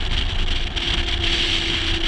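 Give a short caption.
Wind rumbling over a microphone mounted on the outside of a moving 1956 Mercedes-Benz 300 SL, with the car's fuel-injected straight-six heard faintly underneath, its note rising a few times as it accelerates.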